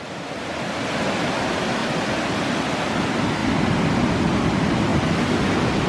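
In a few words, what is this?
river water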